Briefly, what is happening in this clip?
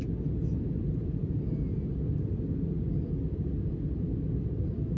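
Steady low rumble of a jet airliner in flight, engine and airflow noise heard inside the passenger cabin, with a few faint clicks.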